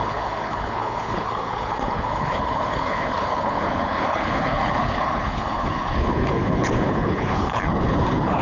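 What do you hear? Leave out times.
Road traffic passing, a continuous vehicle noise that swells and fades as cars go by, with a few sharp clicks.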